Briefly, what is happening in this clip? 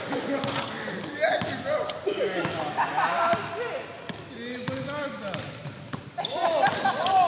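A basketball bouncing on a hard court, repeatedly, amid people shouting and talking over each other.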